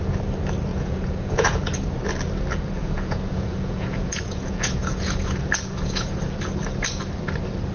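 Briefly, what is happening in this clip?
Close-up eating sounds: a person biting and chewing sticky, glazed meat off the bone, with scattered short crunchy clicks and smacks.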